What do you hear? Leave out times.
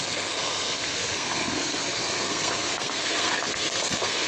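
Onions frying in oil, a steady hissing sizzle, with faint scattered clicks from hands mixing mutton with salt and curd in a steel bowl.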